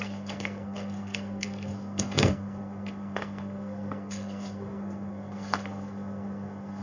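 A plastic packet of crispy-frying flour being handled: scattered faint clicks and crinkles, with a louder short rustle about two seconds in and another near six seconds, over a steady low electrical hum.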